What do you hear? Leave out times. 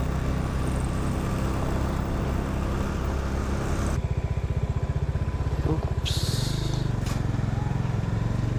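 Bajaj Dominar 400's single-cylinder engine running steadily on the move.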